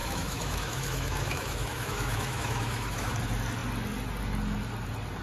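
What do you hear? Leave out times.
Small electric motor of a cardboard model electric train whirring steadily as the train runs along cardboard track.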